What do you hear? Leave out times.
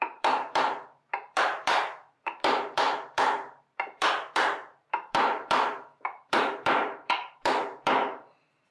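Wooden mallet knocking a glued dovetailed drawer's joints closed: a few light taps and a short scrape.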